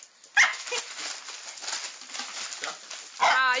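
A small dog barks once, sharply, about half a second in, amid the rustle and tearing of Christmas wrapping paper being pulled apart by the dogs.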